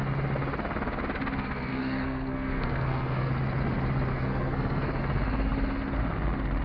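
Large radio-controlled helicopter in flight: a steady hum of rotors and motor whose pitch shifts now and then as it manoeuvres. A deeper rumble comes in about five and a half seconds in.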